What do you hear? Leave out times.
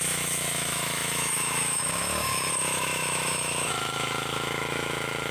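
Four-stroke backpack brush cutter engine running with its circular saw blade spinning clear of the grass.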